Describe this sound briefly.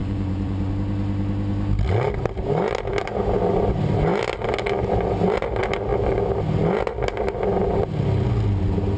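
Exhausts of an Audi R8 Plus V10 and a Jaguar F-Type R supercharged V8, stationary.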